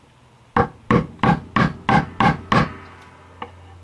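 A chisel being tapped into a poplar bass body, seven quick strikes about three a second starting under a second in, with a faint eighth near the end. The chisel is scoring down along the outline of the neck pocket.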